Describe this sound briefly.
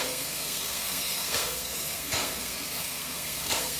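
Stationary steam locomotive hissing steadily.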